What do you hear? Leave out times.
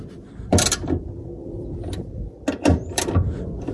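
Hand ratchet wrench clicking in several quick runs of strokes with short pauses between them, tightening the nuts on a fuel pump mounting flange.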